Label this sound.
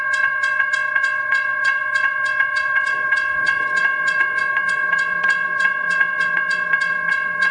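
train horn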